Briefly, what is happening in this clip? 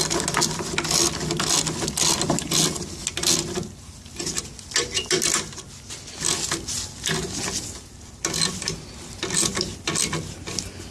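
A hand wrench turning the bolts of a makeshift drive shaft puller on an outboard gearcase, drawing the drive shaft out: rapid metallic clicks and clanks in clusters with short pauses.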